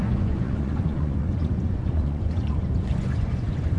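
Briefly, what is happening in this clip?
Wind rumbling on the microphone: a steady, uneven low rumble with a few faint high ticks over it.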